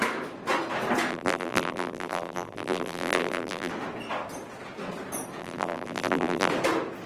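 Footsteps crunching on a dirt floor strewn with debris, irregular, about two to three steps a second.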